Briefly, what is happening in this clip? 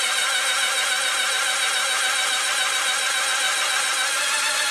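Electric starter motor cranking a 1973 Honda CB750's inline-four engine over without it firing, a steady whir. The cranking pumps oil through the engine for an oil pressure test, since no ignition system or carburetors are fitted yet.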